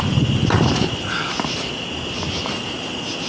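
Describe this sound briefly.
Tennis balls struck by Head racquets strung with Kirschbaum strings and bouncing on a hard court in a back-and-forth groundstroke rally.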